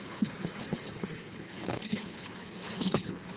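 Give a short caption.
Scattered knocks and metallic clinks as a steel wheel rim and tyre are handled and worked apart by hand.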